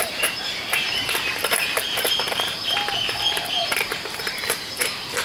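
Small scattered clicks and ticks of a lightsaber hilt's threaded pommel weight being handled and twisted, over a steady high chirring of insects.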